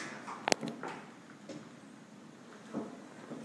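Wooden cabinet section of a TV unit being turned on Reversica rotating hardware: a few knocks and clicks, the sharpest about half a second in, and a softer thump about three seconds in.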